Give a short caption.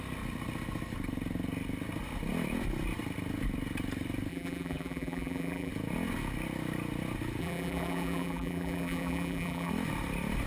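Dirt bike engine running on a trail ride, its pitch rising and falling as the throttle is opened and closed, with sharp knocks and clatter as the bike goes over rough ground.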